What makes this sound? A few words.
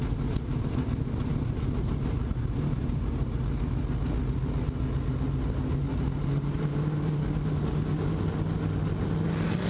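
race car engine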